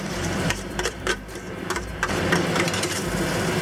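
Minced green onions tipped from a metal bowl into a hot wok of chicken in sauce, with several sharp knocks as the bowl and utensil strike the wok. A faint sizzle from the still-hot sauce and a low steady hum run underneath.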